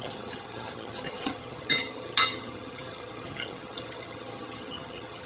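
Metal fork and spoon clinking against a glass plate: a couple of light taps, then two sharp ringing clinks about half a second apart, around two seconds in.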